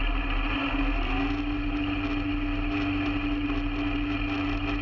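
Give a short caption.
Kubota B7001 compact tractor's small two-cylinder diesel engine running steadily while the tractor drives along at a constant pace.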